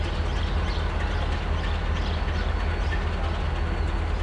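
Alco diesel prime movers of NSW 48 class locomotives running at low power, a steady low rumble.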